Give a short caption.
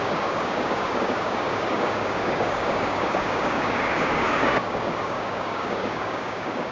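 Shallow river rapids rushing over stones.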